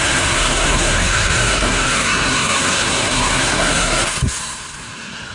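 A 24-volt cordless 4-inch mini chainsaw running and cutting through a softwood 2x4, a steady loud motor-and-chain noise. It stops abruptly with a knock a little over four seconds in.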